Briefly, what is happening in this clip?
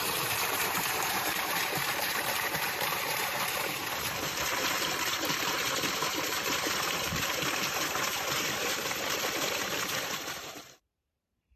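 Water gushing from a pump's discharge hose into a stock trough.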